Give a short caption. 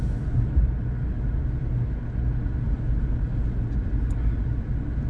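Steady low rumble of a car driving at road speed, heard from inside the cabin: engine and tyre noise.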